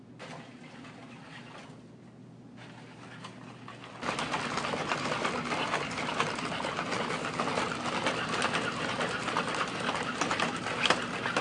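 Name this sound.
robot motors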